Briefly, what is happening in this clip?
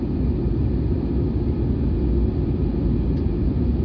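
Steady cabin noise inside an Airbus A320-214 in flight: a low rumble of airflow and its CFM56 engines, with a few faint clicks.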